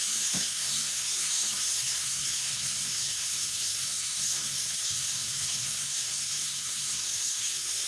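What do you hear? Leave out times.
Soy-sauce adobo liquid simmering in a steel wok over a gas flame, a steady hiss.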